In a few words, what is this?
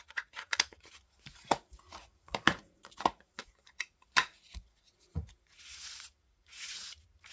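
paper rubbing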